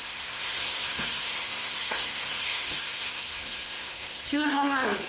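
Kinema curry frying in a pan, a steady sizzling hiss.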